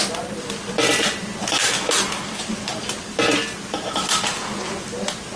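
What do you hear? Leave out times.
Metal spoon clinking and scraping against stainless steel bowls while scooping soft paste out of a small pot into a large mixing basin: an irregular string of sharp taps and clicks, a few with a brief metallic ring.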